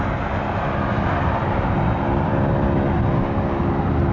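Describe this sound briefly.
Jet airliner engines running as an aircraft takes off or lands past the microphone: a steady hum of engine tones over a broad rushing noise that shifts as the plane moves. Wind buffets the microphone.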